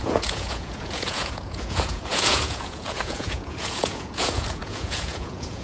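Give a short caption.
Footsteps crunching and rustling through dry fallen leaves and twigs on a woodland path, an irregular run of crisp crackles as someone walks.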